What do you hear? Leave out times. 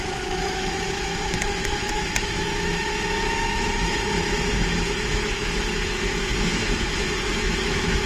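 Rental kart's engine heard on board the kart, running steadily with a pitch that rises and falls as it accelerates and lifts through the corners, over a mechanical rattle.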